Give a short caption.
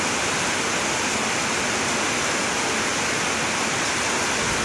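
Heavy rain falling steadily on trees and broad-leaved plants, a constant even hiss with no breaks.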